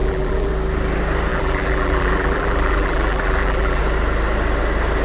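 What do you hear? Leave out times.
Steady street traffic noise with a vehicle engine running nearby, a constant low hum under a deep rumble.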